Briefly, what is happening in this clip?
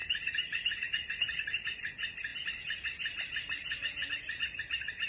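Insect chorus.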